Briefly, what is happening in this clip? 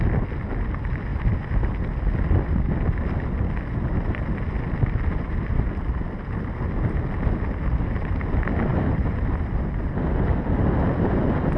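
Wind buffeting the microphone while riding a Scott Scale 970 mountain bike along a dirt road, with the tyres rumbling and crackling over the loose gravel surface.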